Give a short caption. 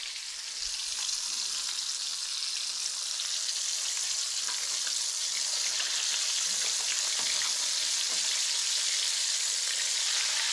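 Flour-dredged smelts deep-frying in vegetable oil: a steady, high bubbling sizzle, with a wire spider strainer stirring and swirling the oil.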